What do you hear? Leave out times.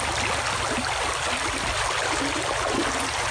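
Shallow stream running over rocks, a steady rush of flowing water.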